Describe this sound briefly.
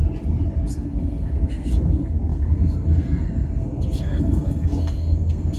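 Passenger train running, heard from inside the carriage.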